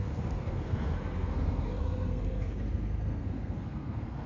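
Cars driving past on a snow-covered town street, their engines and tyres making a steady noise. Wind rumbles on the microphone.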